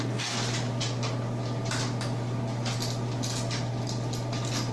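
Small screwdriver working the bezel screws of an Acer Aspire One D255E netbook's screen: scattered light clicks and scratches of metal on the screws and plastic bezel, the sharpest about half a second in, over a faint steady low hum.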